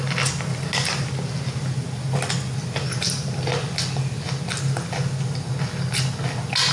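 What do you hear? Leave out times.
Close-miked mouth sounds of a person biting into a Whopper Jr. burger and chewing it: scattered soft wet clicks and smacks.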